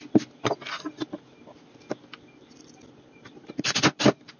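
Handling of steel concealed cabinet hinges and screws on a plywood door: scattered light metallic clicks and knocks as the hinge cups are seated, then a quick cluster of louder sharp clicks near the end.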